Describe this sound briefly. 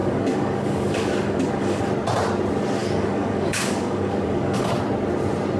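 Scattered knocks, clicks and light clatter of things being handled and set down on a shop counter.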